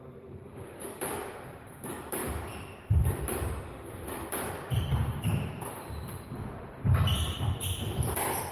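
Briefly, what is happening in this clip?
Squash rally: the ball cracking off rackets and thudding against the court walls in quick succession, with trainers squeaking briefly on the wooden floor as the players move.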